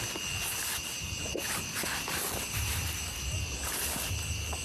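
Steady high-pitched ringing of crickets and other night insects, with a few soft footfalls and rustles through grass and brush.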